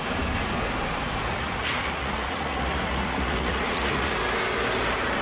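Steady outdoor background noise: a low, fluctuating rumble under an even hiss.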